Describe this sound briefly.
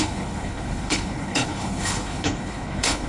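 A metal spatula clinks and taps on an iron dosa tawa as a stuffed parotta is lifted and flipped.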